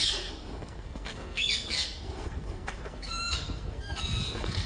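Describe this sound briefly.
Wild birds calling in woodland.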